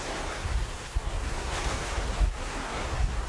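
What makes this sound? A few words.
wind and waves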